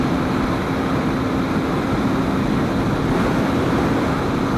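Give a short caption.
KTM 390 Duke's single-cylinder engine running at a steady highway cruise, mixed with loud wind rush on the helmet-mounted microphone.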